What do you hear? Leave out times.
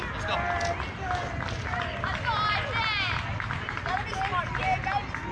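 Indistinct voices of children and onlookers calling out and chattering at a ballfield, none close enough to make out, over a steady low rumble.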